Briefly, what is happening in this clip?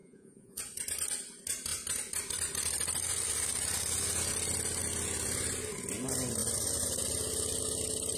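A few knocks.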